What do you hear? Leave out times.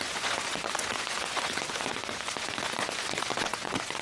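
Steady rain falling, a dense, even patter of individual drops.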